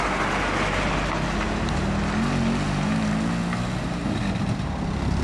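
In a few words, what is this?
car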